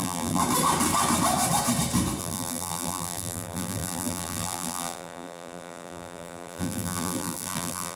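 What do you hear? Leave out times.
Hand tool scraping and rasping against a metal electrical junction box in quick strokes.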